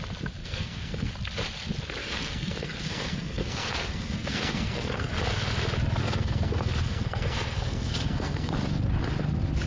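Gloved hands tossing and squeezing chopped lemongrass, chili and shallots in a plastic bowl, a crackly rustling of stalks and disposable plastic gloves, under wind rumbling on the microphone that grows stronger midway.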